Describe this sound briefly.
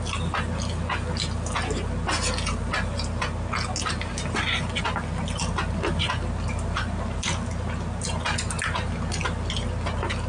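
Close-miked eating of spicy chicken feet: wet lip smacks, sucking and chewing as a string of short clicks.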